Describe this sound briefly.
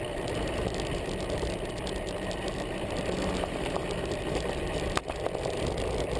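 Steady rush of wind over a handlebar-mounted action camera on a moving road bike, mixed with tyre noise on the asphalt, with a few light clicks and rattles from the bike.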